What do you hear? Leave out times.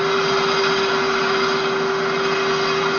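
A steady, unchanging hum at one constant pitch over a faint even hiss.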